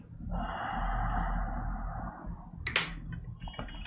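A long breath out close to a clip-on microphone, lasting about two seconds. A single sharp click follows, then keyboard typing starts near the end.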